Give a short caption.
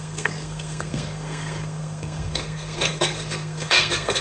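An aluminum drink can and a metal cube handled on a table.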